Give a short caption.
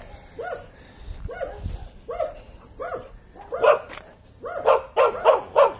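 A dog barking over and over in short barks.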